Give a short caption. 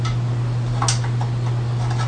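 A few light clicks and taps of a plastic box being handled as a small tachometer display is fitted into it, over a steady low hum.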